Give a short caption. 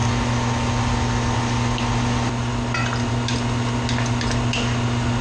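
Wooden spatula knocking and scraping in a frying pan as sliced venison backstrap with mushrooms and onions is stirred, scattered clicks over a steady low hum.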